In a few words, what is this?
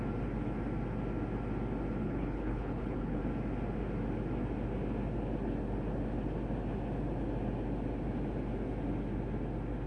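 hum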